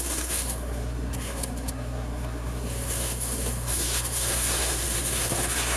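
Plastic bag rustling and crinkling as it is shaken and kneaded by hand to mix diced daikon and okra inside it, with a few light ticks at first and louder rustling from about three and a half seconds in.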